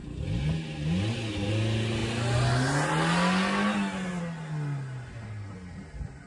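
1993 Subaru Sambar kei truck's 660 cc four-cylinder engine revving as the truck pulls away, climbing in pitch, with a gear change about half a second in. It climbs again to a peak about three and a half seconds in, then drops and fades as the truck moves off, with tyre noise on the tarmac swelling in the middle.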